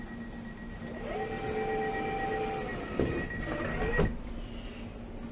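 London Overground Class 710 train's sliding passenger doors closing: a steady high warning tone sounds, joined for a second and a half by a lower tone, then the doors knock shut twice, the louder knock about four seconds in, and the tone stops.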